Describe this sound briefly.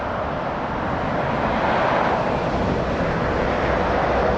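Motorway traffic: lorries and cars passing at speed.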